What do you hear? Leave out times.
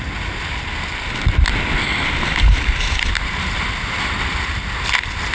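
Kiteboard planing over choppy water.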